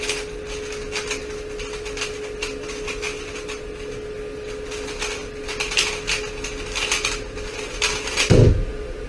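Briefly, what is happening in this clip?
Rubik's cube being turned fast in the hands, with rapid runs of plastic clicking and clacking from the layer turns.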